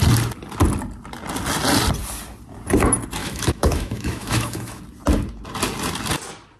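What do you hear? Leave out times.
Plastic packaging and bags rustling as items are handled, with a series of irregular thunks and clatters as things are taken out and set down on a tabletop.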